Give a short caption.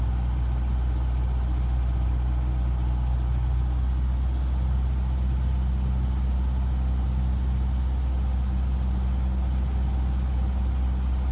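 Cessna 150's four-cylinder air-cooled piston engine running steadily as the aircraft rolls along the runway, heard from inside the cabin.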